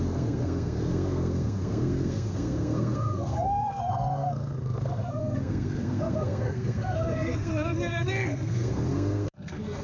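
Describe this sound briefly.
ATV engines running steadily.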